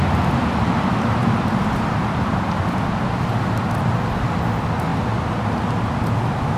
Woodland Park, Seattle WA
Part one of soundwalk in Woodland Park for World Listening Day in Seattle Washington.
Seattle, WA, USA